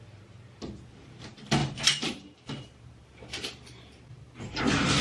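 Plastic and wire clothes hangers clicking and knocking against a shower rod as clothes are lifted down. Near the end a steady rush of water starts as the shower is turned on.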